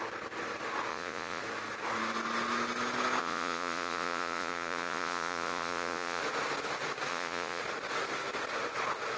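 Kawasaki ZX-12R's inline-four engine pulling under acceleration along the road, its note appearing about two seconds in and rising slowly before levelling off. It runs over a steady rush of wind and road noise from riding at speed.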